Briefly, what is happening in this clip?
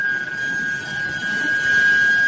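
Steel billet induction heating line running: a steady whine from the induction coils, one unbroken tone with fainter overtones, over general factory and roller-line noise.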